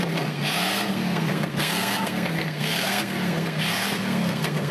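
Chevrolet truck's 350 small-block V8 held at full throttle against its rev limiter, the engine note surging up and down about once a second with a rasp at each swing.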